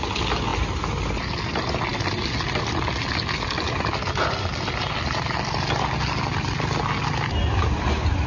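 Steady, busy street noise with many small clicks and knocks scattered through it.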